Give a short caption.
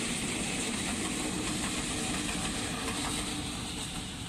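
Two coupled KAI CC 206 (GE C20EMP) diesel-electric locomotives passing close by: loud engine rumble and wheels on the rails, fading slowly as they move away.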